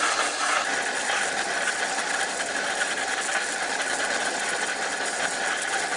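Metal lathe running with a machine reamer being fed slowly into a bore in a metal block: a steady whirr with the hiss of cutting, holding even throughout.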